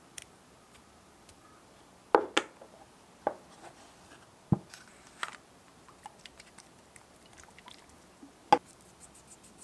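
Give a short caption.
Close-up handling sounds of nail-care tools: scattered light taps and clicks, and faint rubbing of a cotton pad over the nails.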